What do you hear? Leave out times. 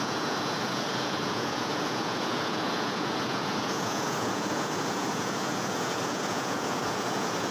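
A CNC roll-turning lathe running as it turns a steel roll.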